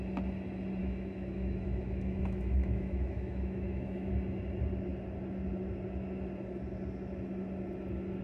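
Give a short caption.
Cabin noise of a Bombardier CRJ-200 regional jet taxiing: a steady hum from the engines at taxi power over a constant rush of air.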